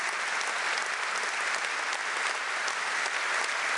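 Audience applauding steadily: dense clapping.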